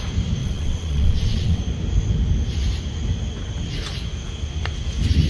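Night insects calling: a steady high cricket trill with a rhythmic chirp about every second and a half. Underneath is a low, swelling rumble of distant thunder.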